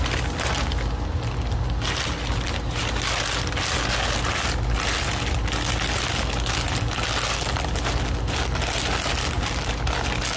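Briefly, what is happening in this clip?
Plastic bags crinkling and rustling as potting mix is scooped and poured into a plastic grocery bag.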